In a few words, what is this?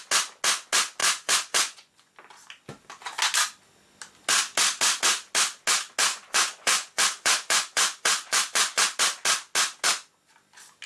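airsoft pistol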